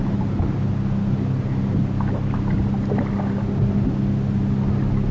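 Steady low hum of a bass boat's electric trolling motor, with a few faint clicks and small splashes as a hooked fish thrashes at the surface near the bow.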